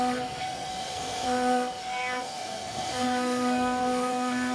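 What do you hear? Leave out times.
CNC wood-carving machine running while it carves: a steady whine.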